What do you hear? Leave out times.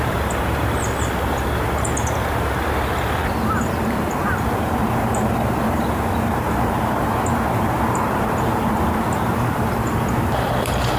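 Steady running noise of a motor vehicle, an even low hum with a wash of road or wind noise.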